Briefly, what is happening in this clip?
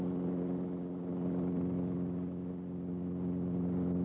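Cabin noise of a Lockheed 286 rigid-rotor helicopter in fast low-level flight at about 130 knots.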